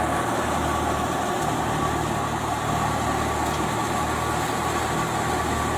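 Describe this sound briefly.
A tractor-driven wheat thresher running steadily: the tractor's engine drones under a continuous mechanical din.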